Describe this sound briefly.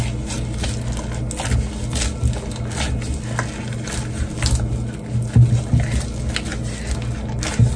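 A loose plastic glove crinkling and bread dough squelching as a hand kneads soft butter into sticky dough in a glass bowl: irregular soft squishes and crinkles.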